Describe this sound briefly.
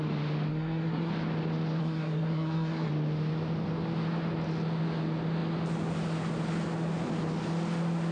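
Jet ski under way at steady speed over choppy sea: its engine drones at one even pitch under a loud rush of water and spray, with wind buffeting the microphone.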